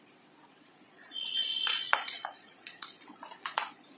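Paper sheets on a clipboard being handled and flipped over: rustling with a string of light clicks and knocks that starts about a second in.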